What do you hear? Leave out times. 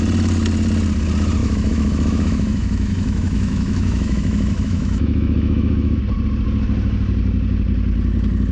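KTM Adventure parallel-twin motorcycle engine running steadily under way.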